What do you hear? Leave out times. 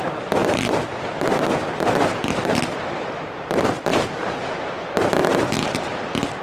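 Rubro 1.5 Minute Spectacle Box firework cake firing. A few single shots come first.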